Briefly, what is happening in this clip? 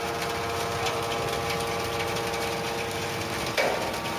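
Hydraulic scrap baler running, its motor and hydraulic pump giving a steady, loud hum made of several even tones.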